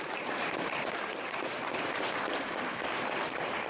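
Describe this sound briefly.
Audience applauding.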